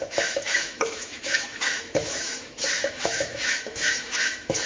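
Wooden spatula stirring dry flattened rice flakes (aval) as they roast in a metal pan: a rhythmic scraping rustle, about three strokes a second, with a few knocks of the spatula against the pan.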